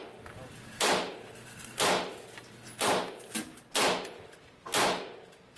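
Single gunshots fired at a slow, steady pace, about one a second, roughly six in all, each one ringing off the walls and baffles of an indoor firing range. A fainter crack comes between the fourth and fifth.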